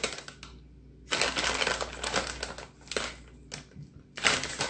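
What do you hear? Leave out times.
Plastic bag crinkling in three bursts as a metal spoon scoops white powder out of it.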